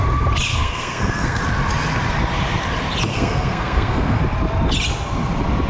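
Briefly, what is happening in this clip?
Go-kart heard from onboard at racing speed: a motor note that rises and falls with speed over heavy rumble from wind and vibration, with about six short bursts of tyre squeal on the concrete floor through the corners.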